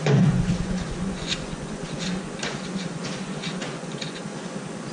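Light, irregular metal clicks and taps as the 10 mm terminal nut and wiring are worked off the back of a Ford truck alternator, with one sharper knock about a third of a second in.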